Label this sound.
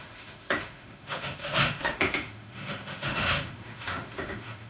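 spokeshave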